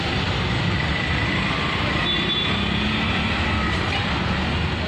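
Steady roadside traffic and street noise.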